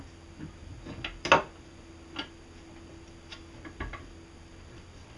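Scattered light clicks and taps as the plastic top housing of an electric trolling-style outboard is fitted and clamped onto its shaft by hand, the loudest about one and a half seconds in. A faint steady hum sits underneath.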